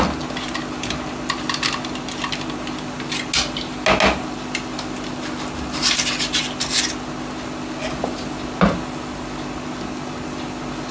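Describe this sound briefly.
Kitchen handling sounds of filling a metal muffin tin: paper cupcake liners rustling as they are pressed into the cups, with a few sharp knocks and clacks.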